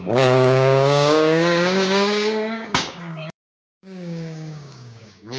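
Peugeot 208 rally car's engine revving hard as it accelerates out of a hairpin: a short loud rasp, then the pitch climbs steadily for about three seconds, with a sharp crack just before it cuts off. After a sudden break, another rally car's engine is heard further off, its revs dipping and rising as it comes up to the bend.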